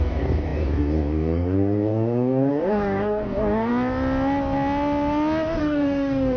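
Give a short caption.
Kawasaki Z900's inline-four engine revving under hard riding. The revs fall, climb.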